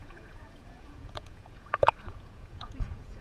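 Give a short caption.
Swimming-pool water lapping and gurgling around a camera held half under the surface.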